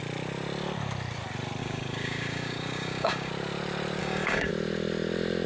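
Honda Astrea Grand's small four-stroke single-cylinder engine running under way through a gutted stock Supra X 125 FI muffler, its note shifting slightly about a second in and dropping near the end; with the muffler opened up the engine is no longer choked. A sharp click about four and a half seconds in, with a smaller one just before.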